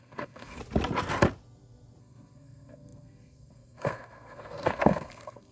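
Wooden concrete form boards and stakes being worked loose and handled over gravel. There are two bursts of scraping and crunching, each about a second long, one about half a second in and one about three and a half seconds in.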